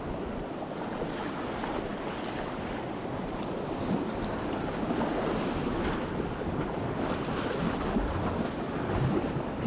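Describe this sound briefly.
Rushing whitewater of a shallow river rapid around a kayak, with splashes from paddle strokes and some wind buffeting the microphone.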